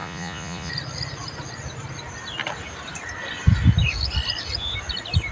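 Small birds chirping in the background, with brief low rumbles about three and a half seconds in and again near the end.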